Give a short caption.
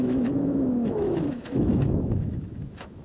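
Creaking and squeaking from a weather-balloon payload at high altitude, in groaning tones that glide up and down.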